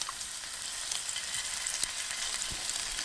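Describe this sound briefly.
Chunks of duck breast frying in oil in a nonstick frying pan on a portable gas stove: a steady sizzle with fine pops and crackles.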